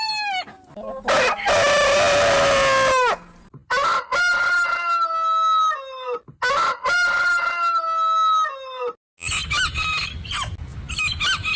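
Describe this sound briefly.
Several different roosters crowing one after another, a dozen or so loud crows, many ending in a long, drawn-out falling note, with abrupt cuts between clips.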